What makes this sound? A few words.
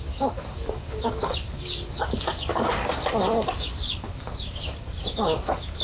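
chicken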